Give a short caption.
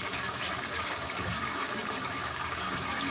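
Pot of broth simmering on a gas stove: a steady watery hiss with scattered small clicks and pops.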